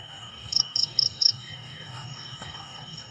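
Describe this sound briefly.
Night insects: a steady high trill.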